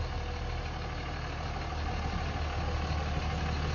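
The 5.9-litre Cummins inline-six diesel of a 2006 Dodge Ram 2500 idling steadily with a low, even hum.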